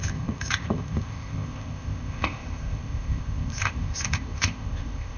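Kitchen scissors snipping the fins off a small whole fish: about half a dozen short, sharp snips, spaced irregularly.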